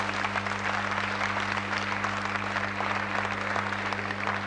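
Audience applauding: a dense, even patter of many hands clapping. A steady low electrical hum runs underneath.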